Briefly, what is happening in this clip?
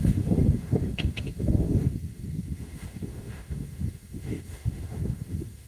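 Metal detector target tones as the coil passes over a small dug-up target in dry soil.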